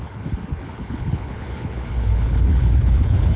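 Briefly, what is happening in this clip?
Cars driving past on a street.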